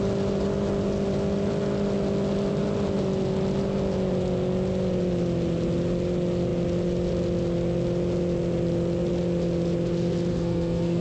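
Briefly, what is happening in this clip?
A Mercury Pro XS outboard motor runs steadily, pushing the boat along. It is heard from right beside the cowling.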